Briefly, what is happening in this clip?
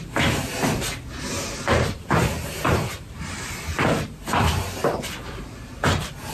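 Footfalls of sandalled feet on a rubber gym floor during a quick stepping-and-kicking cardio exercise.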